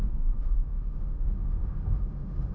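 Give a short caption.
Low rumble of a car driving slowly, engine and tyre noise, with a faint steady high whine over it.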